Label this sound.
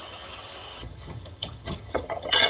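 woodworking tools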